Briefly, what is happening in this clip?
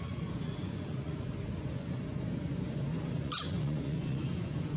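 Steady low background rumble.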